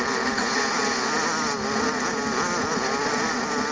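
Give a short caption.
BMW F800GS parallel-twin motorcycle engine running under varying throttle as the bike rides over beach sand, its pitch constantly rising and falling, sped up to double speed.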